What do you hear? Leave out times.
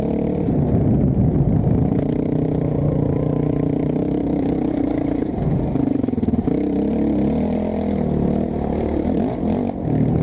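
Off-road dirt bike engine running hard, its pitch rising and falling again and again as the throttle opens and closes.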